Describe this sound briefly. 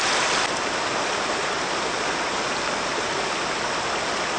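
Shallow rocky river rushing over boulders and stones: a steady sound of flowing water that shifts suddenly in level and tone a few times.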